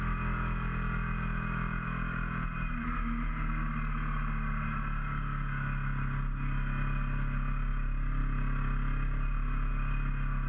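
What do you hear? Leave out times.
Ducati motorcycle engine running under way at road speed, its pitch stepping up and down as the throttle is rolled on and off through the curves, with steady wind rush over the bike.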